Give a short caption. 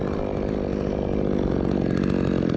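Two-stroke petrol chainsaw running and revving.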